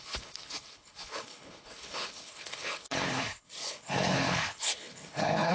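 Monster-like growling: a few short growls about four seconds in, then a louder growl near the end that rises and falls in pitch.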